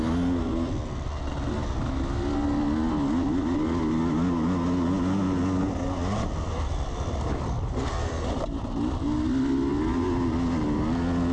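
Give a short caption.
Dirt bike engine revving up and easing off again and again as it accelerates through the gears, with rising pitch sweeps.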